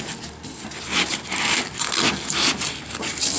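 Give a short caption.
Padded nylon fabric rustling and rubbing as hands work a bag's center divider into place and press its Velcro tabs down inside the bag.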